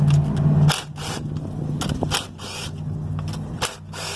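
Cordless DeWalt impact driver hammering on a bolt with a steady buzzing rattle that stops abruptly about a second in. Scattered short clicks and scrapes follow as the tool and parts are handled.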